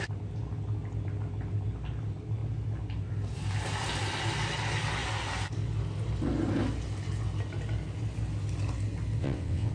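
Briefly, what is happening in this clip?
Curry leaves sizzling in hot oil in a small clay pot of tempering.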